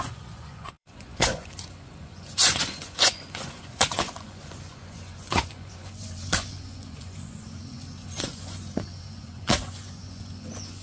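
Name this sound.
knocks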